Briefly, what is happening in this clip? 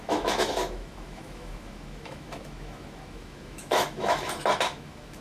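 Small metal screws and nuts clicking and rattling against the clear acrylic plates of a 3D printer's LCD enclosure as they are fitted and turned by hand.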